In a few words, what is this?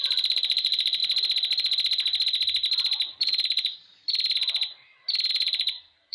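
prinia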